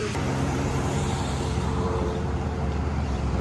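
Motor vehicle engine running steadily nearby, a low drone that holds one pitch and stops abruptly shortly before the end.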